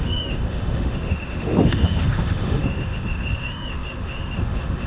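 Wind buffeting the microphone over open water from a kayak, with a paddle splash about two seconds in. Birds call over it with short, high, arching notes, running into a quick series of piping calls in the second half.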